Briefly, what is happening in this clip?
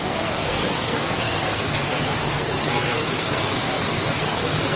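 Steady hiss of heavy rain and water on a flooded street.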